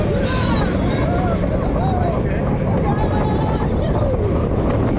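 Roller coaster train running along its track with a steady rumble, wind buffeting the microphone. Riders' voices call out over it at intervals.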